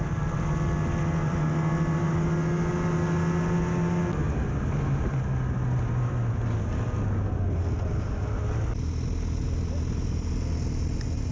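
Snowmobile engine running steadily at speed. About four seconds in it eases off, its pitch falling over several seconds before settling into a lower, slower steady run as the sled slows.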